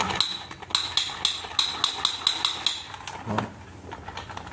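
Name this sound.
toy gun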